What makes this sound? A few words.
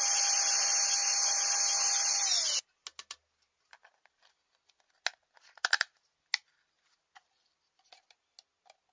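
electric drill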